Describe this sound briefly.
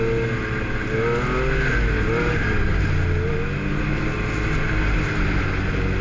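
Yamaha snowmobile engine running under way on the trail, its pitch rising and falling again and again as the throttle is eased off and opened up.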